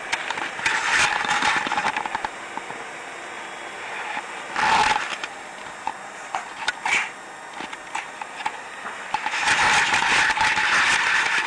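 Small motorised mechanisms of a PC-controlled toy railroad setup whirring and rattling in bursts: a long burst about half a second in, two short ones in the middle, and a longer one over the last couple of seconds.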